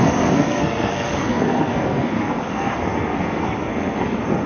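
Small surf waves breaking and washing up a sandy beach, with wind buffeting the microphone.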